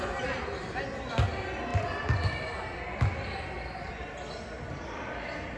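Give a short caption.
Basketball bouncing on a wooden gym floor, in several runs of thuds, with voices echoing through a large gym.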